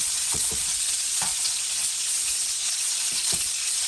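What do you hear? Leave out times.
Prawns, onions and chillies sizzling in oil in a frying pan, stirred with a spatula. The spatula scrapes and clicks against the pan now and then.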